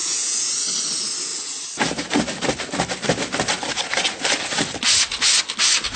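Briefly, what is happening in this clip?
A brush scrubbing car carpet and upholstery in quick back-and-forth strokes, in several spells separated by stretches of steady hiss.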